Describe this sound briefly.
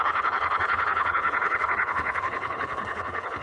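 Model A1 class steam locomotive with a DCC sound decoder, playing rapid steam chuffs through its small speaker as it runs round the layout.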